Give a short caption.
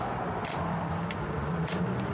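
Propeller of a small Cox glow-plug model engine being flipped by hand to start it: three sharp clicks.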